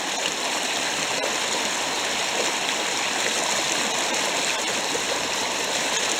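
Steady rush of river water running fast over shallow, rocky rapids below a low dam, with water spilling over the open part of the dam.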